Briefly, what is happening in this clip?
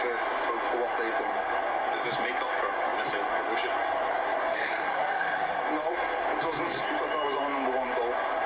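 A man speaking in a televised interview, played back through the video, over steady background noise.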